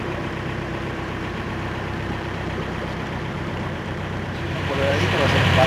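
Narrowboat diesel engine running steadily at low cruising speed. About four and a half seconds in, its low hum grows louder, and a man starts talking.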